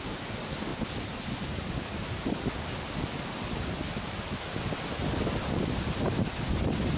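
Wind blowing steadily through the forest, with low rumbling gusts buffeting the microphone that grow stronger near the end.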